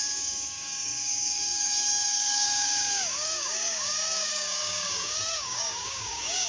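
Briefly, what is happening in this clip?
Homemade radio-controlled hovercraft's electric ducted fans whining, the pitch rising and falling with the throttle.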